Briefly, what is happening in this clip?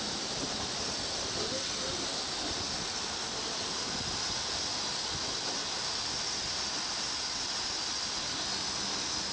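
Steam locomotive standing, giving off a steady hiss of escaping steam.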